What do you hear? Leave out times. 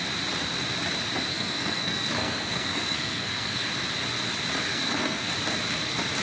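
Innovatech P3200 four-headed planetary floor grinder running steadily, its metal-bond diamonds grinding a tile mortar bed off a concrete floor: a constant grinding din with a steady high whine over it.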